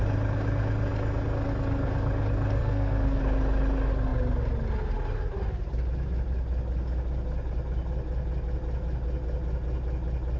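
Steyr 955 tractor's diesel engine running at raised revs, then its revs falling away about four and a half to five and a half seconds in and settling into a steady idle.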